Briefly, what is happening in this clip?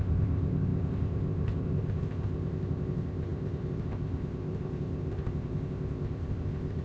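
Scania DC13 inline six-cylinder diesel of a coach running under way, heard from inside the passenger cabin: the engine note climbs slowly.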